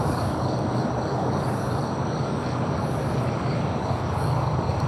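Steady rushing outdoor noise, with insects trilling faintly and steadily in the background.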